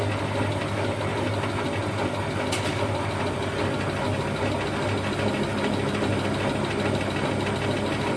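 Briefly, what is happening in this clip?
Siemens Siwamat IQ washing machine running, a steady deep motor-and-drum hum that grows slightly louder.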